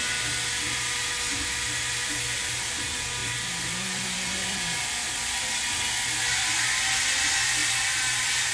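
Steady running noise of machinery in an engine machine shop: a constant low hum with a few steady tones under a strong high hiss, getting a little louder near the end.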